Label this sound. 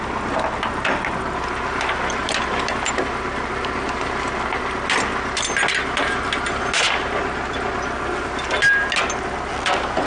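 chain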